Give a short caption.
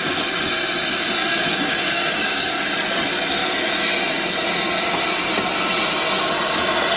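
Steam locomotive 70000 Britannia, a BR Standard Class 7 Pacific, letting off a loud, steady hiss of steam as it moves slowly past.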